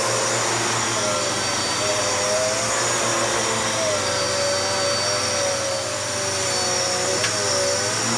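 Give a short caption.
Dirt Devil Power Max XL upright vacuum cleaner switched on.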